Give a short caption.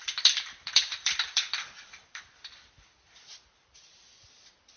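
Aerosol can of gloss black enamel spray paint hissing as a coat is sprayed on.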